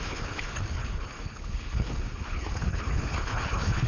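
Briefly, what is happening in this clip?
Wind noise on the camera microphone over the rolling rumble of a Commencal Clash downhill mountain bike descending a loose dirt-and-rock trail, with knocks and rattles from the bike over bumps.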